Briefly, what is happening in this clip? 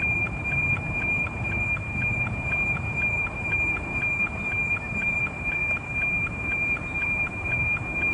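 NOAA 19 weather satellite's APT image signal, picked up by an RTL-SDR and played as FM audio.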